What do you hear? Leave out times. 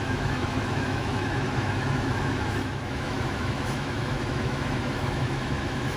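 Convection oven's fan and motor running, a steady low hum with airy whooshing noise.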